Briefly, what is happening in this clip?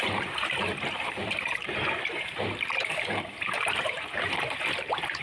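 A hand stirring and swishing coconut water in a plastic bucket to dissolve urea and coarse salt: irregular sloshing and small splashes.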